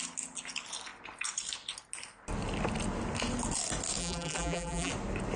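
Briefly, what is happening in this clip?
Crisp crunching and crackling of crunchy food being bitten and chewed, in quick irregular bites.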